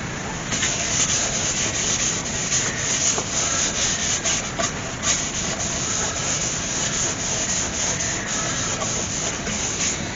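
Cloth rubbing sanding sealer onto an ash bowl on the lathe: a faint rustling hiss with small scratchy flicks, starting about a second in.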